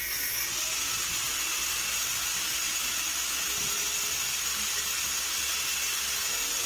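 Angle grinder with a thin abrasive cutting disc running steadily, cutting through a wall mixer's brass leg.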